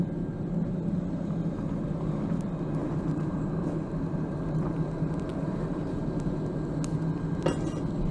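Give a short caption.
Coal forge fire burning with its air supply running as a steady hum.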